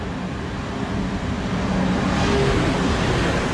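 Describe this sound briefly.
Electric locomotive hauling an Intercity passenger train approaching and passing.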